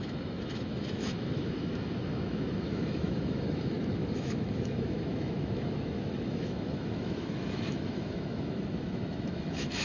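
Wind buffeting a phone's microphone on a beach: a steady low rumbling noise. There are a few faint clicks, and a quick run of clicks near the end.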